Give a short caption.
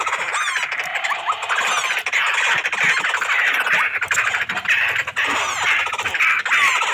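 Caged laughingthrush singing loudly and almost without pause.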